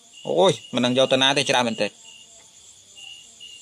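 A man speaking for about a second and a half, then a pause in which a faint, high-pitched chirping repeats about three times a second, like an insect chirping in the background.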